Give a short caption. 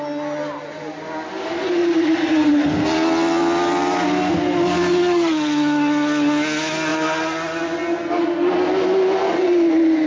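Competition car engine working hard at high revs.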